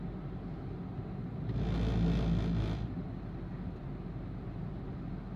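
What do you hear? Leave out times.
Car cabin road noise while driving at speed: a steady low rumble of engine and tyres.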